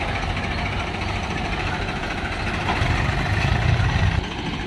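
Swaraj 735 FE tractor's three-cylinder diesel engine labouring as it tries to pull a loaded trailer through soft sand. It gets louder about three seconds in and drops back shortly before the end.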